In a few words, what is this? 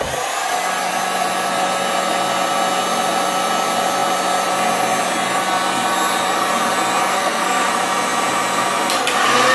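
heat gun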